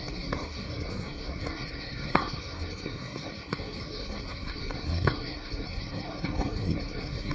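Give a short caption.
Tennis rally on a clay court.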